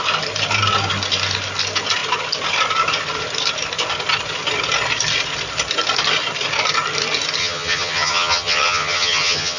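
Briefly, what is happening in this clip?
Pieces of tube ice clattering as they drop out of a tube ice machine and pile into a plastic basket. The machine is releasing its batch of ice (the harvest), over a steady machine hum.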